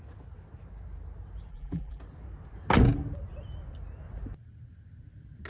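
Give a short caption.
A small click as the rear door's child-lock lever is flipped with a key.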